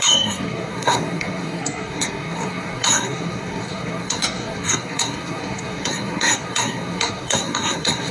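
Metal spoon clinking against a ceramic bowl while stirring a lemon-juice and mustard dressing, with light, irregular clinks about twice a second.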